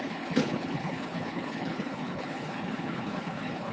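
Steady outdoor background hum of traffic or machinery, with one short click about half a second in and a faint steady whine in the second half.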